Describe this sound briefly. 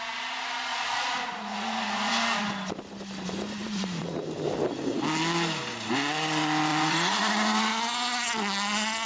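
Rally car engine revving hard as it comes down a gravel stage and slides past close by.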